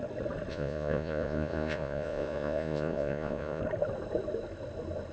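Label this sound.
underwater bubbles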